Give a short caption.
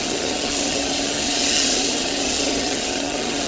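Airbrush spraying paint in short passes, its hiss swelling and easing several times as the trigger is worked, over a steady motor hum.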